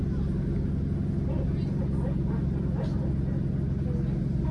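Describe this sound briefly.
Diesel train's running noise heard from inside the carriage: a steady, loud engine drone with a low hum, and a few faint clicks from the wheels on the track.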